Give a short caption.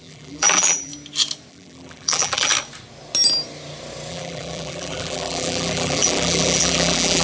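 Small metal engine parts clicking and clinking while being handled and set down.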